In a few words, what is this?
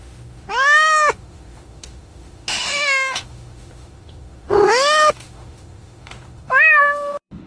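cat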